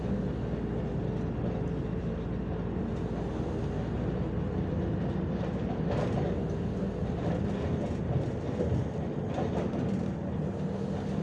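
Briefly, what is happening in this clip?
Ride inside a MAZ-105 articulated city bus: steady engine drone and road rumble, with occasional knocks and rattles from the body.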